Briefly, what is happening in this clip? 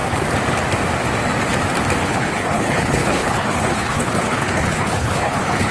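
S gauge model freight cars rolling steadily along metal track, a continuous even rumble of many small wheels.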